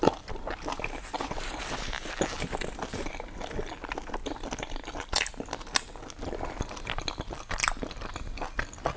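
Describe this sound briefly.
Close-miked eating: a person bites into and chews large pan-fried buns with crisp browned bottoms, giving a dense run of crunches and mouth clicks.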